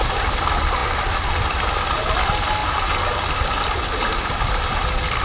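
Pond fountain jet splashing steadily back onto the water, an even rushing of falling water.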